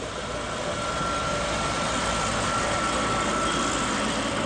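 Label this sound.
railcar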